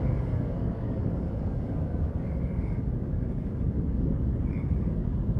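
Motorcycle riding through traffic: the engine runs steadily under a heavy low rumble of wind and road, as heard on the bike itself, its pitch easing down slightly at the start.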